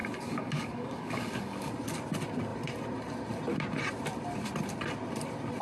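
A serving spoon clinking and scraping against a metal baking pan while food is scooped out: a few scattered short knocks over a steady low background hum.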